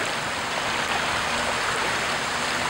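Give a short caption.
Steady wash of water at a shoreline, small waves and rippling water with no single wave breaking out.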